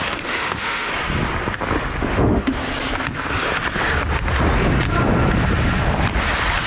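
Ice hockey skate blades scraping and carving on the ice, with repeated sharp clicks of stick on puck and ice.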